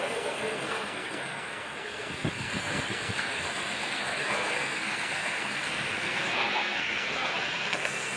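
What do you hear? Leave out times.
Bottling-line machinery and bottle conveyors running, a steady, loud mechanical din without pauses.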